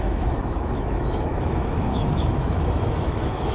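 Airbus A350's twin Rolls-Royce Trent XWB jet engines at takeoff thrust during the takeoff roll: a steady, deep rumble that holds even throughout.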